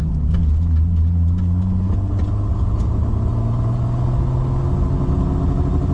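BMW M30B35 straight-six with individual throttle bodies running under light load as the E28 drives, heard from inside the cabin. The engine note holds steady, then climbs slowly from about two seconds in. It is on a basic startup map that runs very rich at light-load cruising.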